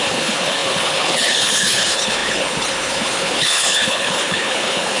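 Table saw running with its blade spinning, cutting a series of shallow kerfs across a wooden beam to clear out a half-lap joint. Two cutting passes rise as high whines about a second long, about a second in and again near four seconds, over the saw's steady running.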